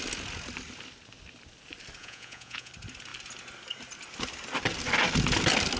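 Norco Range mountain bike descending a rough trail and rock slab: quiet tyre rolling at first, then from about two-thirds in a dense clatter of knocks and rattles as the bike bumps over rough ground.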